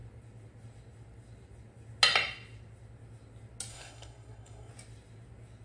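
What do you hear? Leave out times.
A metal wire whisk and skillet clanking against each other and a ceramic baking dish as thick gravy is scraped out of the pan.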